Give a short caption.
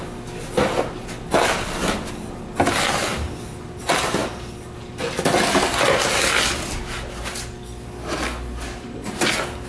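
Epsom salts and dried lemongrass being stirred and scraped by hand in a tub.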